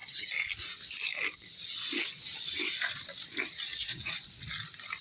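Close crunching and chewing of a crisp tortilla chip (Doritos Cool Ranch topped with cheese and fried pepperoni), a quick irregular run of crackly bites.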